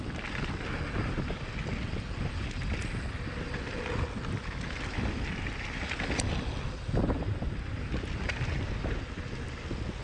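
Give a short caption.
Riding sounds of a Yeti SB150 mountain bike on a trail. Wind buffets the microphone over a constant rumble from the tyres, with irregular knocks and rattles from the bike over bumps.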